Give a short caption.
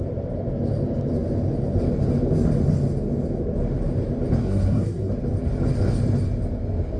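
SkyTrain car running on its elevated guideway, heard from inside at the front.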